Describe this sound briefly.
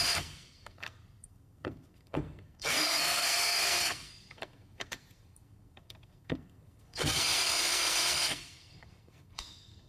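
Cordless drill-driver backing out the small screws around an instrument-cluster lens.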